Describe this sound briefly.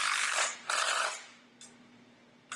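Bosch cordless impact driver hammering as it runs bolts down into the cast iron of a Ford Model T engine's front plate, in bursts.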